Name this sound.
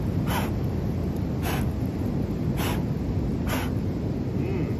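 blowing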